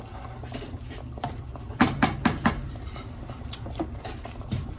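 Wooden spoon stirring chicken in coconut milk in a metal pot, with faint scrapes and a quick run of about four knocks of the spoon against the pot about two seconds in.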